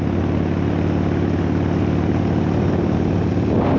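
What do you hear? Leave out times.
Motorcycle engine running at a steady speed while riding, with wind rushing over the microphone.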